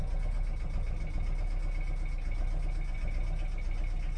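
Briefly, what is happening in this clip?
Sailboat's inboard engine idling steadily, with a thin steady whine above the low running note; its alternator is charging the batteries.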